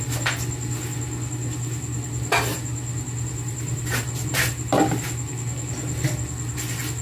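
Plastic bowls and a metal basin being handled and set down on a tiled kitchen counter: a few sharp knocks and clatters, the loudest about two and four and a half seconds in, over a steady low hum.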